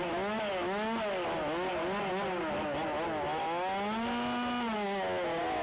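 Two-stroke competition chainsaw revved in quick blips, its pitch swinging up and down. It is then held at high revs for about a second midway and again near the end, as the saw is brought up to the log for a timed cut.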